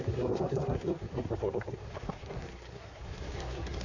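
Vehicle bumping down a rough, rocky dirt track, heard from inside: a low engine and tyre rumble with clattering knocks from the body over the stones, easing off after about two seconds.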